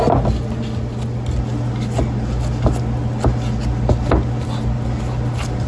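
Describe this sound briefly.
Chin chin dough being kneaded by hand in a plastic mixing bowl.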